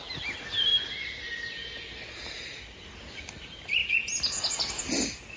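Woodland songbirds calling: a few short whistled notes about half a second in, then a quicker run of high chirps near the end, over faint outdoor background noise.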